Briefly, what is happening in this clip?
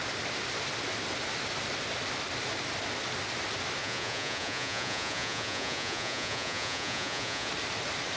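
Steady rushing sound of water.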